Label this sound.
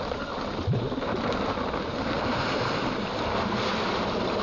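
fish splashing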